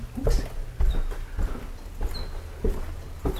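Footsteps climbing carpeted stairs: dull, muffled thuds, a step roughly every half-second.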